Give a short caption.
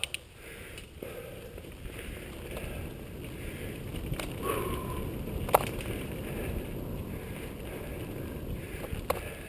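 Mountain bike riding along a dirt singletrack.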